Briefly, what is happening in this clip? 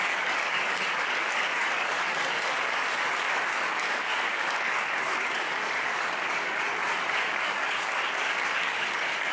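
Audience applauding: long, steady clapping that starts abruptly and holds at an even level without a break.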